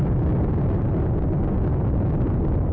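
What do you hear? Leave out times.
Space Shuttle Atlantis's rocket motors (two solid rocket boosters and three main engines) during ascent: a steady, loud roar, heaviest in the deep rumble.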